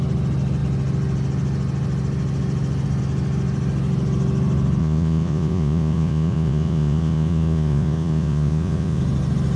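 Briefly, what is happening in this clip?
Helicopter in flight heard from inside the cabin: a loud, steady drone of engine and rotor, with a strong low hum and a fainter higher tone above it.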